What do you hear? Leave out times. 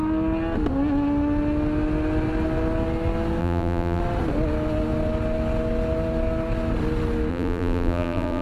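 Sport motorcycle engine pulling through the gears at highway speed. Its pitch climbs steadily and drops back at each upshift, again and again.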